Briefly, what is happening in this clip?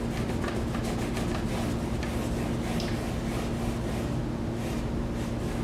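Paintbrush stroking acrylic paint onto a stretched canvas, repeated short strokes, over a steady low hum.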